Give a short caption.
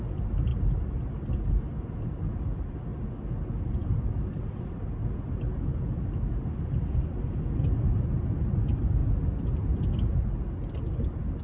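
Steady low road rumble of a car driving.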